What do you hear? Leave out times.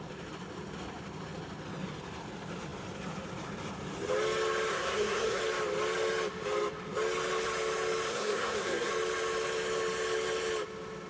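Lima Shay geared steam locomotive working hard under a log train as it approaches, its exhaust and running gear growing steadily louder.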